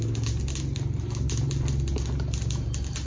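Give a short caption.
Light, irregular clicks and rustles of small items being handled in a plastic mesh basket, over a steady low rumble.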